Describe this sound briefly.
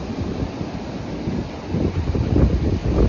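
Gusty storm wind buffeting the microphone.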